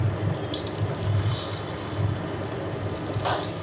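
Peeled boiled eggs sizzling in hot mustard oil in a kadai as they are slipped in one by one; the steady frying hiss swells briefly about three and a half seconds in as another egg goes in.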